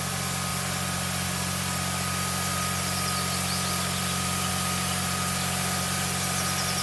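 Massey Ferguson tractor's diesel engine running steadily at low revs, a deep even drone that cuts off suddenly near the end.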